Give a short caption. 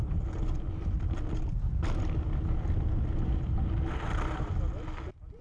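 Mountain bike riding down a dirt forest trail. Heavy wind rumble on the microphone mixes with tyre noise, and knocks and rattles come as the bike rolls over roots and rocks.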